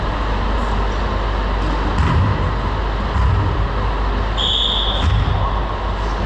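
A volleyball thumps on a hardwood gym floor three times, unevenly spaced, over the steady hum of a large hall. A short high squeak comes shortly before the last thud.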